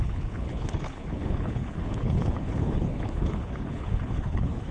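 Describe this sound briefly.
Wind buffeting a helmet-mounted camera's microphone as a mountain bike rolls down a loose gravel track, with tyre crunch and scattered clicks and rattles.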